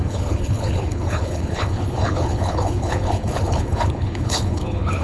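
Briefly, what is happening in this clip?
A steel spoon stirring water into flour and cornflour in a bowl to make batter: faint wet scraping and light clinks against the bowl.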